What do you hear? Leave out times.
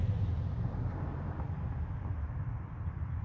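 Outdoor traffic ambience: a steady low rumble.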